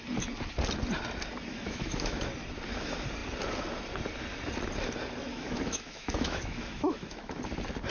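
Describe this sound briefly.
Mountain bike riding down a rough dirt trail: tyres rolling on dirt and the bike knocking and rattling over bumps, with rushing noise throughout.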